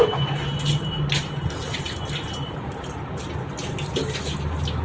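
Water poured by mugful over a wet Labrador puppy, splashing and running onto a concrete floor in a series of short splashes.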